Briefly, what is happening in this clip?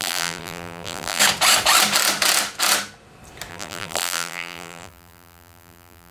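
Socket ratchet with an extension clicking in several quick runs with pauses between, as head bolts on a 15 hp Johnson outboard's powerhead are run down.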